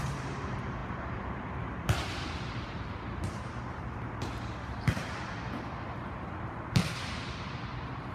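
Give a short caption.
Volleyball being struck over and over in a passing drill.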